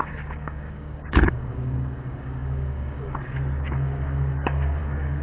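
Tennis rally: one sharp, loud racket-on-ball hit about a second in, and several fainter hits spaced a second or so apart, over a steady low rumble.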